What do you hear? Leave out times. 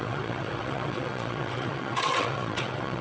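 Jeans being handled during ironing over a steady low room hum.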